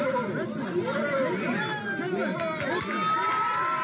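A crowd of people talking and shouting over one another with raised voices during a scuffle, with one voice held long and high near the end.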